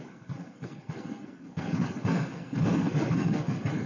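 Low, uneven rumble in the background, like a running engine, growing louder about two seconds in.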